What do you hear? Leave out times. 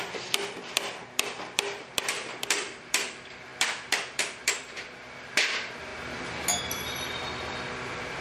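Hammer blows on a steel chisel cutting stainless steel sheet along a steel template frame.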